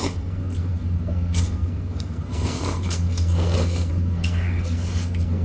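People slurping and chewing hot and sour sweet potato noodles (suanlafen) from paper cups: several short wet slurps, over a steady low hum.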